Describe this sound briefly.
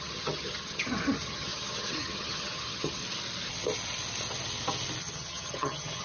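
Food sizzling and frying on a portable gas burner, with a few sharp clicks.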